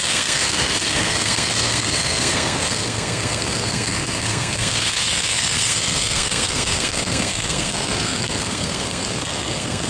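Beef stock poured into a hot stone bowl (dolsot) of browned beef and vegetables, hissing and sizzling loudly at first and easing off, with a second swell of sizzle about four and a half seconds in. A few faint crackles come from the campfire.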